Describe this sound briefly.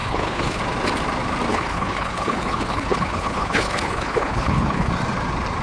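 A large coach bus idling: a steady engine rumble with a thin steady whine over it, and a few sharp clicks scattered through.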